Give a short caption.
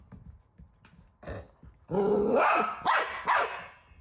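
Golden retriever puppy barking: about eight short barks in irregular bursts.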